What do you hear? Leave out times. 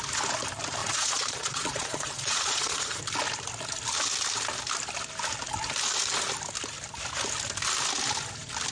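Hands crushing a dry sand-cement chunk.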